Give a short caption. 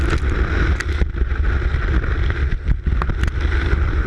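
Telemark ski running over snow, heard from a camera mounted on the ski: a continuous hiss and scrape of the ski on snow with many small knocks and rattles, over a heavy low wind rumble on the microphone.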